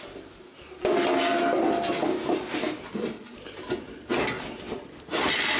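Sheet-steel hopper scraping and clanking against the steel stove body as it is fitted into place, with a loud ringing metallic clatter about a second in, another knock about four seconds in, and loud scraping near the end.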